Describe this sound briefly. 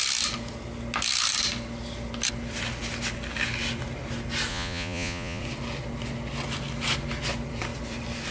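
Metal tools and parts clinking and tapping against a bare engine block.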